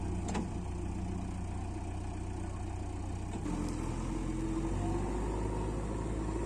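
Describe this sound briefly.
Heavy diesel engines of a JCB backhoe loader and a combine harvester running steadily, their pitch stepping up or down a few times.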